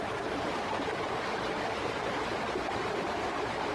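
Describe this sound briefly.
Shallow rocky stream flowing over stones: a steady rush of water with many small babbling gurgles.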